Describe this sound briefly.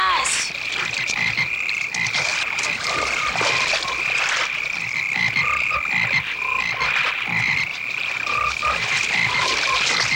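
Chorus of many frogs croaking, with a steady high trill running throughout and a few louder calls standing out; splashing in pond water.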